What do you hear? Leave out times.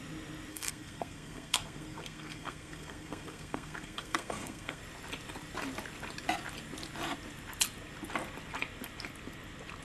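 Soft, close chewing and wet mouth sounds of someone eating chili oil wontons, with scattered light clicks of chopsticks on a metal tray. The sound is quiet throughout.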